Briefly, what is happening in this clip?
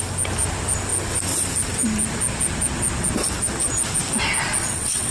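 A cricket chirping in a steady, even rhythm of high chirps, faint against near silence. Now and then come soft rustles of gloved hands digging through loose soil.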